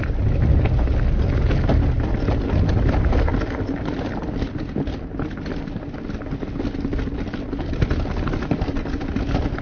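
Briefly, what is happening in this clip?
Mountain bike riding down a rough dirt trail: wind rumbling on the camera microphone, with the tyres, chain and frame rattling and clattering over bumps and rocks.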